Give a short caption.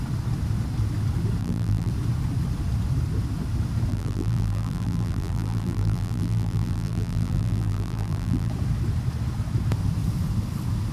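Steady low rumbling rush of a river and waterfall, even and unbroken.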